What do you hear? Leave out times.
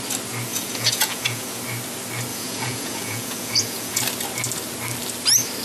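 Caged pet finches calling faintly: a few short high chirps.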